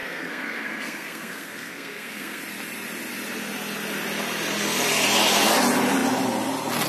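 Road traffic noise with a vehicle passing close by, growing louder to a peak about five to six seconds in, then fading.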